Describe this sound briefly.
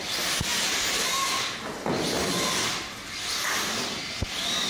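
Scale model car's electric motor whining as it drifts on a parquet floor, the pitch rising and falling over and over with the throttle, mixed with tyre scrub.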